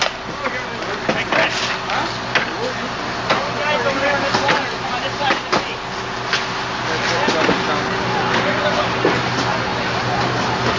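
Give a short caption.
Fire-scene ambience: a steady engine hum runs under indistinct voices, with scattered knocks and clatter throughout.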